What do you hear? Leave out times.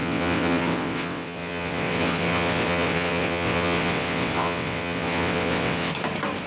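Automated assembly machine for small metal bellows running, with steady clicking and clatter of parts along its feed track.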